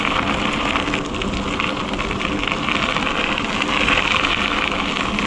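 Steady rushing noise from riding a bicycle: wind over the microphone mixed with tyre hiss on the road, without a break.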